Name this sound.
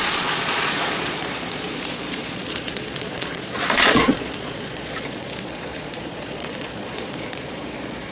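frying pan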